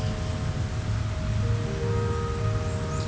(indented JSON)
{
  "title": "Romeo, MI, USA - Romeo Churchbells & Field Ambiance",
  "date": "2015-07-22 15:15:00",
  "description": "From a picturesque Summer afternoon in a Romeo, MI backyard comes this recording of Churchbell songs and field ambiance. I used a CROWN SASS-P stereo mic with a large wind screen and low cut, and then ran that into my Tascam DR-07 recorder. You can get a really nice small town in the Summer vibe, with layers of crickets merging with the bells echoing from about a block away.",
  "latitude": "42.81",
  "longitude": "-83.02",
  "altitude": "255",
  "timezone": "America/Detroit"
}